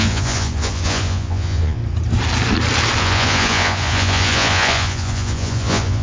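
Rustling and crinkling of a cardboard box and its packing around a new anchor windlass, in irregular spells, over a steady low rumble.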